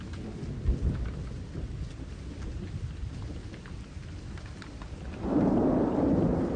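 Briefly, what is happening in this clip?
Steady rain falling, with thunder rolling.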